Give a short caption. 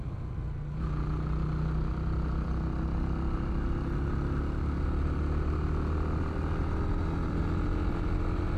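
Yamaha YB125SP's 125 cc single-cylinder four-stroke engine running under way.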